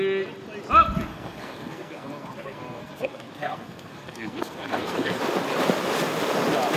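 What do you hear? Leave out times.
Several swimmers sprinting freestyle close by, their arms and kicks splashing steadily in the water.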